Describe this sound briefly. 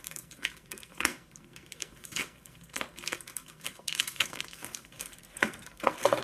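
Cardboard and paper packaging being pulled open and handled by hand.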